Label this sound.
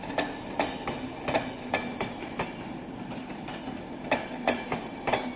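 diesel train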